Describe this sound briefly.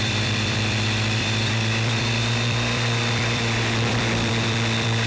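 Parrot AR.Drone quadcopter's four electric motors and propellers humming loudly, right at the camera, a steady buzz. The pitch wavers at takeoff.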